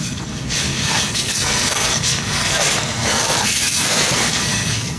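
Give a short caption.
Nylon sleeping bag rustling and swishing as the person inside it shifts and sits up, with one sharp swish.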